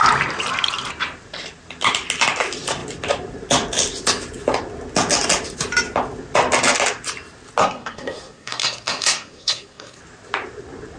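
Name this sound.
food preparation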